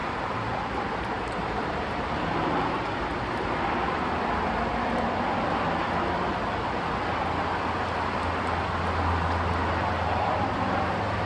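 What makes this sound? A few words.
wind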